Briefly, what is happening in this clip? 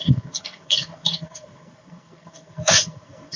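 Irregular small clicks and soft knocks, scattered unevenly.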